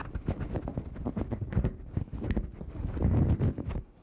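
Handling noise from a clip-on lapel microphone being repositioned on a shirt: close, loud rustling with many small knocks and thumps as fingers rub and tap the mic and its cable.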